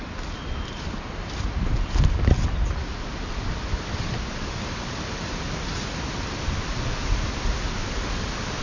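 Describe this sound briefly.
Steady outdoor hiss of wind and leaves.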